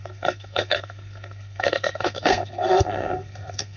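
Clear plastic insect shipping pot being handled and opened: a series of sharp plastic clicks and taps, the loudest a snap about two and a half seconds in, followed by a brief crackle.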